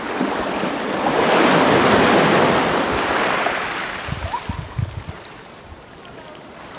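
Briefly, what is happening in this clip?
Sea waves breaking and washing up a shingle beach.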